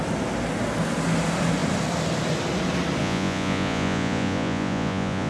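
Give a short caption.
Double-decker buses and street traffic on a rain-wet road: a steady low engine hum under the hiss of tyres on wet tarmac.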